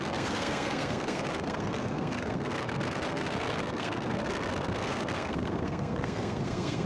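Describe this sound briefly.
Train running across a steel truss bridge, heard from an open door: a loud, steady rush of wheel-and-rail rumble mixed with heavy wind on the microphone.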